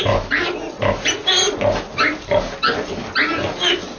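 A litter of five-day-old piglets squealing and grunting in short, rapid calls while they suckle a sow, over steady low grunts.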